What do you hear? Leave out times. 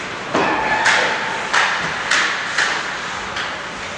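Ice hockey game play: about a dozen sharp clacks and thuds of sticks and puck, and of the puck and players hitting the boards, scattered irregularly, over a steady rink background.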